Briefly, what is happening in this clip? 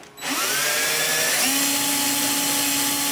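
Power drill boring a 3/32-inch pilot hole through the sheet metal of a 6-inch stovepipe. After a short burst.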